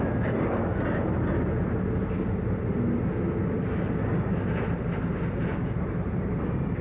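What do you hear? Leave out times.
Freight train of container-laden stake flatcars rolling past: a continuous rumble of steel wheels on the rails, broken by occasional sharp clanks from the wagons and rail joints, easing slightly as it goes.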